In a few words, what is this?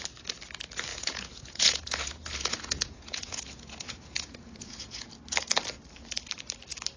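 card pack wrapper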